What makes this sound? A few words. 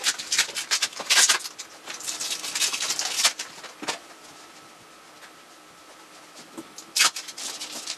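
paper handling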